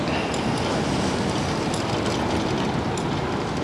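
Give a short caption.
Steady rolling rumble of a bicycle riding over a brick-paved path.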